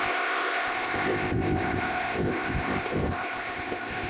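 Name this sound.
car engine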